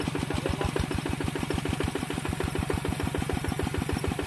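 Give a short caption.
Two-wheel walking tractor's single-cylinder diesel engine running hard with a fast, even firing beat while the machine is bogged in mud.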